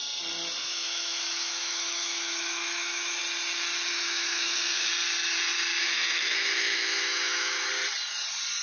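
Braun Silk-épil 9 Flex epilator running steadily while it is glided over the skin of the leg: a constant motor whir with one held tone under a high hiss.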